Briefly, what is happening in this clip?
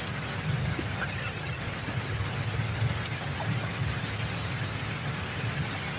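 Steady, unbroken high-pitched insect chorus, with a faint low rumble of flowing stream water beneath and a few faint short chirps.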